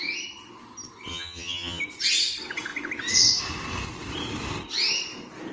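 Canaries chirping: a string of short, high calls, with a brief rapid trill near the middle.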